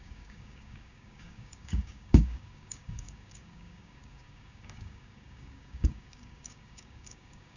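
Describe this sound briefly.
Small metal screen-press clamps being handled and fitted onto the edge of a freshly glued tablet screen.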